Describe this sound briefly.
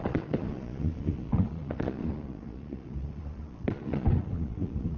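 Aerial firework shells bursting one after another, a string of sharp bangs with a low rumble between them.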